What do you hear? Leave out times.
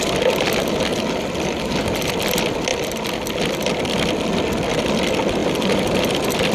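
Cyclocross bike being ridden over grass and dirt, heard through a camera mounted on the bike: a steady whirr of tyres and chain with frequent rattles and knocks from bumps.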